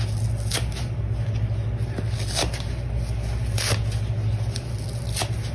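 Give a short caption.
Dry sponge being torn apart by hand.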